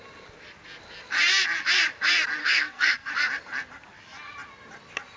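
Domestic waterfowl calling: a run of about seven loud calls over two and a half seconds, about three a second, starting about a second in. A single sharp click near the end.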